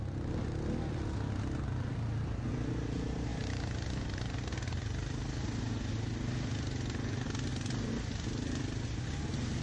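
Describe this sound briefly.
Quad bike (ATV) engine running while riding a rough dirt trail.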